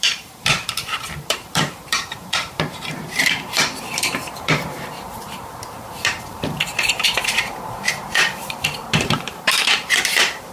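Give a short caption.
Parts of a dog bowl stand being handled and fitted together by hand: an irregular run of hard clicks, knocks and clinks from the black square-tube legs and the bag of metal bolts and plastic star knobs.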